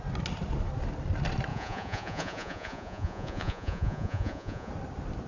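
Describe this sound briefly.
Sewing machine stitching a seam in knit fabric, a low run under scattered clicks.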